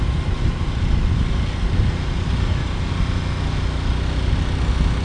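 Motorcycle engine running steadily while riding, heard from on board as a continuous low rumble.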